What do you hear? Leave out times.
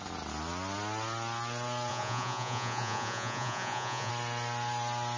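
Large two-stroke chainsaw ripping lengthwise through a squared pelawi timber under load.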